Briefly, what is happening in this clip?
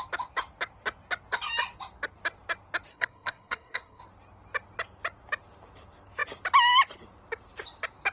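Hens clucking in a quick, steady run of short notes.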